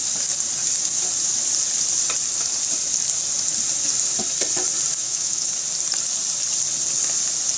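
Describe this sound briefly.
Starch-coated chicken pieces deep-frying in hot oil: a steady high sizzle with scattered small crackles and pops.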